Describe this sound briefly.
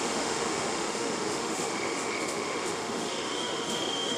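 Seoul Subway Line 2 train pulling into a station and slowing, its wheels and running gear rumbling steadily.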